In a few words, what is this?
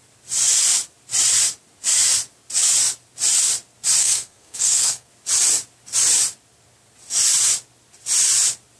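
hair brush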